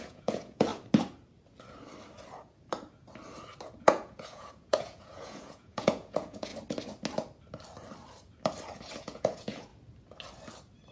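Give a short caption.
Metal spoon scraping and clinking against a stainless steel mixing bowl in quick, irregular strokes, stirring a thick mix of whipped topping and lemon curd.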